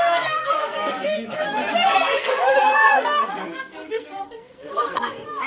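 Several people talking over one another: a crowd's chatter.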